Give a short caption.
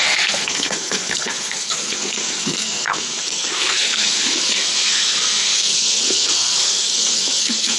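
Water poured from a plastic jug onto freshly sawn beech boards, spattering and trickling over the wood.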